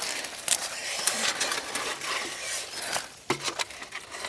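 Live fish thrashing and flapping against the plastic and metal of an old computer case as a hand grabs among them: a rapid, continuous clatter of small taps and wet rustling.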